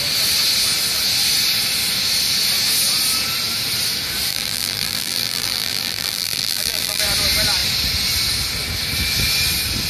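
Aircraft turbine engines running on an airport apron: a loud, steady hiss with a faint whine slowly rising in pitch, and a deeper rumble that swells from about seven seconds in.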